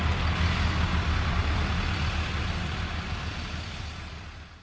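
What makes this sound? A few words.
tractor engine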